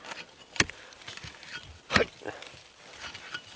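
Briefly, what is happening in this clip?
Long-handled hoe chopping into clay soil around the base of a spring bamboo shoot, digging it out.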